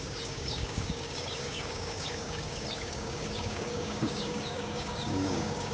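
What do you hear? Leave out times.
Water trickling steadily in a small fountain pool over rocks.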